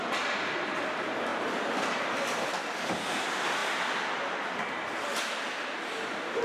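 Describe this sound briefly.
Steady crowd noise from spectators at a sports match, with scattered voices and a few sharp knocks.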